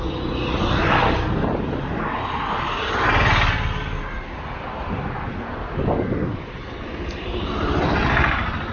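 Road traffic passing close by: cars, a motorcycle and an auto-rickshaw going past one after another, heard as about four separate swells of engine and tyre noise.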